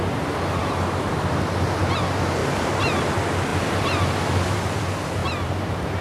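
Steady coastal ambience of wind and surf, with a bird giving five short, falling call notes about once a second from about two seconds in.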